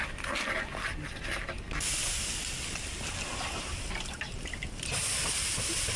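Soft handling and slapping sounds of dough being kneaded in a metal basin. Then a steady hiss from a hot iron griddle over a wood fire, with a louder burst of sizzling about four and a half seconds in as liquid is sprinkled onto the griddle, fading away after.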